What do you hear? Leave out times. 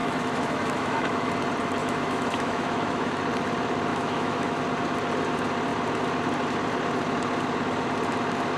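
A vehicle engine idling steadily, a constant hum with a few fixed tones over a steady noise, with faint ticks.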